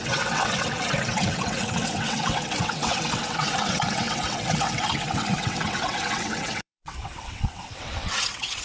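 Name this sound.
engine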